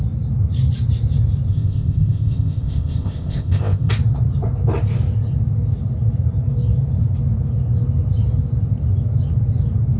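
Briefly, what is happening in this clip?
Steady low rumble of outdoor background noise.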